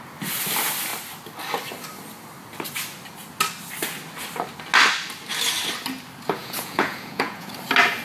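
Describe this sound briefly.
Wooden boards knocking and clattering against each other and the concrete floor as they are handled and set in place, with irregular sharp knocks and a couple of brief scraping sounds.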